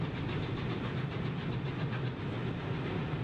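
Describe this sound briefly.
Steam-hauled passenger train passing close below at speed.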